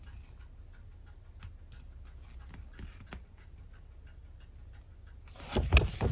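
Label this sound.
paper handling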